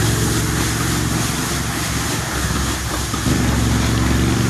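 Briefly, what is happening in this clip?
Water Wizard automatic car wash machine running through a wash cycle: a steady motor and pump hum under the hiss of water spray.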